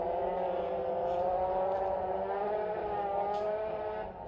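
A motor engine drones steadily, its pitch wavering slightly, then cuts off about four seconds in.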